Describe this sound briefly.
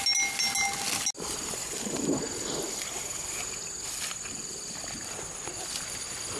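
Footsteps rustling and crunching through dry rice stubble over a steady high whine.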